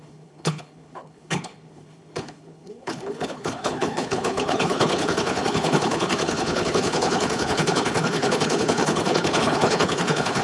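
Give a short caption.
Brother PE800 single-needle embroidery machine: a few separate clicks.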